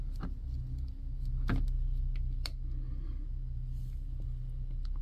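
A few light metallic clicks and scrapes as a thin pick pries the rubber dust seal off a washing machine motor's ball bearing; the sharpest click comes about two and a half seconds in. A steady low hum runs underneath.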